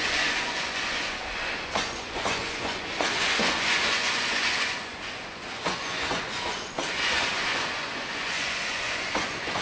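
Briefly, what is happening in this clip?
Freight train of Taki-series oil tank wagons rolling past on steel rails, the wheels clicking over rail joints in quick clusters.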